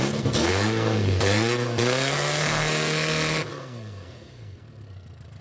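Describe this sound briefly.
Car engine running and being revved up and down several times in quick blips.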